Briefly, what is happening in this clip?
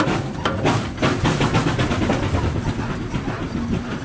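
Train of open coal wagons rolling past close by.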